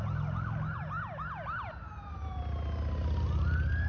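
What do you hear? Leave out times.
Police escort sirens of a passing motorcade, several at once, wailing up and down and overlapping.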